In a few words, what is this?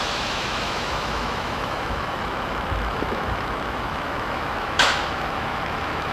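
train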